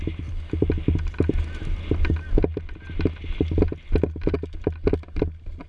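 Running footsteps on grass, heavy even thuds about three a second, picked up by a camera worn on the runner's body.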